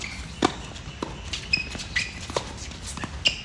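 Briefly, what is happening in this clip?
Tennis ball and players on a hard court during a doubles point.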